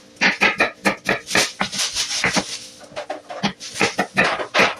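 Chef's knife slicing garlic cloves on a plastic cutting board: quick, irregular taps of the blade against the board, several a second.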